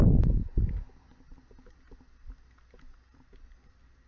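A sheet of paper being slid across a desk: a brief, loud swish in the first second, then only faint small ticks.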